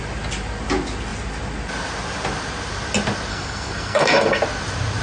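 Metal kitchenware clattering in a tamagoyaki shop: a few light knocks, then a louder short rattle of metal about four seconds in, over a steady low hum.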